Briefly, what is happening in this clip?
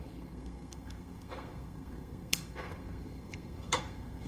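Small sharp clicks and scrapes of fingernails and metal tweezers prying apart the glued layers of a microSD card.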